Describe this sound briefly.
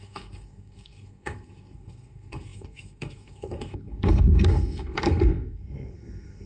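Handling of a plastic skincare bottle at a bathroom sink: a few sharp clicks and knocks as it is capped and set down. Later comes a short run of duller pats as hands press the liquid onto the face.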